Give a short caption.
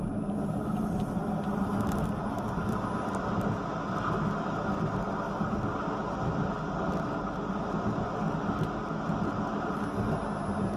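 Vityaz-M low-floor tram running along its tracks: a steady rumble of wheels on rail and running gear, heard from inside the front of the tram.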